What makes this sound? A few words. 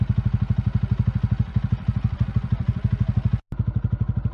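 motorcycle engine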